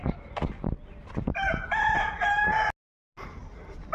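A rooster crowing once, starting about one and a half seconds in and cut off suddenly near three seconds, after a few sharp clicks in the first second.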